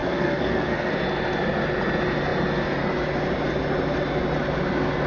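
Electric stand mixer switched on and running at a steady speed, its motor whirring as it beats eggs into creamed butter and sugar.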